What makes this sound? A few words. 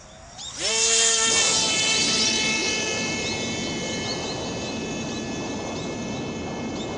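RC airplane motor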